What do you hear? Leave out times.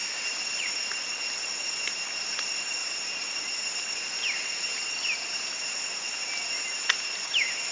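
Steady high-pitched insect drone of several even tones, with scattered short chirps and a few faint clicks over it.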